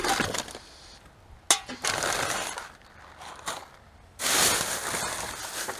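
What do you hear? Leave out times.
Rubbish being rummaged through and shifted in a plastic wheelie bin: bin bags rustle and crinkle in several bouts.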